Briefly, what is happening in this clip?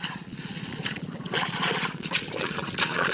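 Hands working through wet mud and rice straw: squelching, trickling water and small rustles and clicks over a steady low drone.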